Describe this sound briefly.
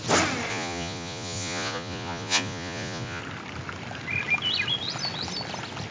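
Kayak on a calm lake: water lapping and trickling against the plastic hull, with a few short bird calls and some sharp clicks.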